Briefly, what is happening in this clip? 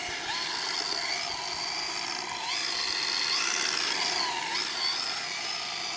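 Electric 1/10-scale RC drift car's motor whining, its pitch rising and falling over and over with the throttle as the car drifts through figure eights.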